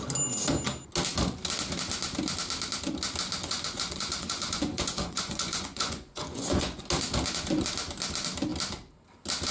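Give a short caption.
1929 Continental Standard manual typewriter being typed on.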